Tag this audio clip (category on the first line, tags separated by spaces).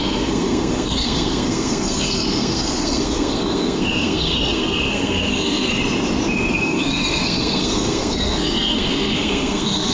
Soundscapes > Nature
alice-holt-forest data-to-sound Dendrophone field-recording modified-soundscape natural-soundscape nature phenological-recording sound-installation weather-data